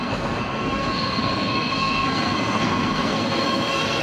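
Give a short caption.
A heavy freight train hauled by Pacific National NR-class diesel-electric locomotives approaches and passes. Its engine and wheel-on-rail noise grows steadily louder.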